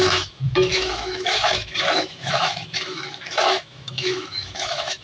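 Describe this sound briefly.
Wooden spatula stirring and scraping around a metal kadai of boiling sugar-and-water syrup, a fast, irregular run of scrapes and taps against the pan while the sugar melts.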